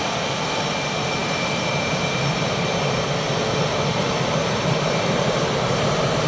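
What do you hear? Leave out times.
CF-18 Hornet's twin jet engines running with a steady high whine over the engine noise.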